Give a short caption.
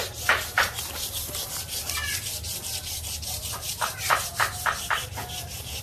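Rubbing and scraping strokes on rough teak wood, irregular and coming in short runs of a few strokes at a time.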